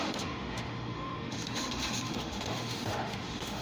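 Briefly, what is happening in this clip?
A cardboard meal box being handled and opened, with a few sharp knocks.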